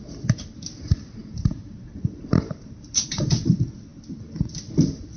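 Irregular taps and soft thumps of a kitten pouncing on a feather wand toy on a hardwood floor, with one louder knock about two seconds in.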